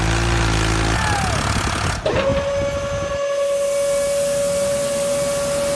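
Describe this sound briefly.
Small electric motor of an RC model dump truck running, its pitch rising and falling as it manoeuvres.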